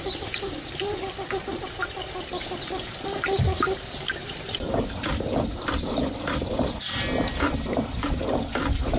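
Small drips and trickling water with a faint steady hum, then, from about halfway, a pot bubbling over a crackling wood fire as it is stirred with a wooden spoon. One sharp click about two-thirds of the way through.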